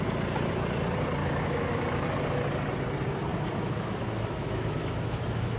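John Deere 6130R tractor's four-cylinder diesel engine running steadily as it pulls a straw bedder through mud.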